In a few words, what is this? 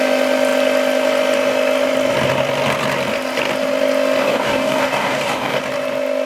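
hand mixer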